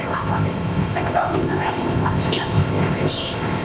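People talking over the steady low hum of a motorcycle engine running. A brief high-pitched beep sounds about three seconds in.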